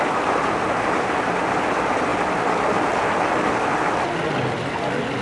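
Steady rush and splash of water jets pouring from hoses and wall outlets into standing floodwater, as flooded buildings are pumped out.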